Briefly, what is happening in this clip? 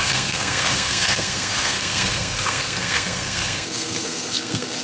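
Mustard green stems and fishballs sizzling in oil in a ceramic-coated wok while being stirred with a silicone spatula, with scattered light scraping and tapping clicks.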